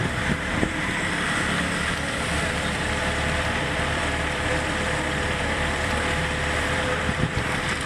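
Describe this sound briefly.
Yanmar excavator's diesel engine running steadily, with a few steady tones.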